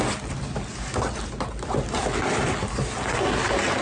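Paper gift bag and tissue paper rustling and crinkling as they are handled, in irregular rustles with a few light knocks.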